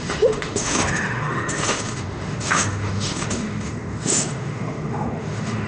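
Metal fire tongs clinking and scraping against smouldering embers and fuel lumps, a few short metallic clinks, the two loudest about two and a half and four seconds in.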